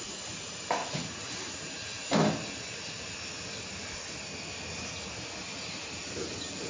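Pot of water with green beans and potatoes hissing steadily as it heats toward the boil on the stove. Two short knocks come about a half and two seconds in, the second the louder.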